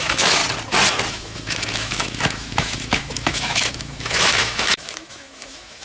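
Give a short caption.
Cabbage leaves being snapped off and handled by hand.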